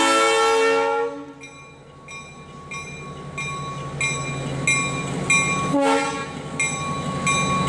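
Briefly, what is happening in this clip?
EMD SW8 diesel switcher's air horn sounding the grade-crossing pattern: two long blasts, one short.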